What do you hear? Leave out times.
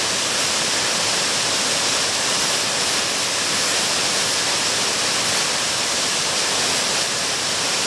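Minoo Falls, a tall waterfall falling into its plunge pool: a steady, unbroken rush of falling water.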